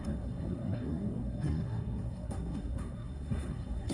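Steady low outdoor rumble, like distant traffic, with a few light knocks, the loudest a little before halfway in.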